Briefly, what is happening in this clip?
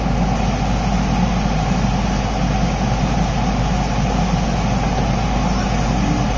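Steady low machine drone of background shop noise with no change.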